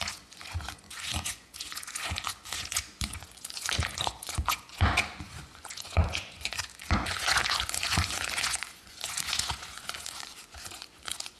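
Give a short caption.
A wooden spatula stirring and folding minced shrimp paste in a glass bowl: wet squelching and scraping with many small clicks.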